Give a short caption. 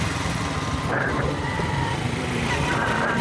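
Honda motorcycle engine running steadily while riding.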